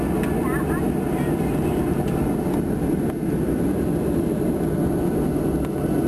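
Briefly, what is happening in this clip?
Steady drone of an airliner's jet engines and cabin air heard inside the passenger cabin while the plane is on the ground, with faint background voices.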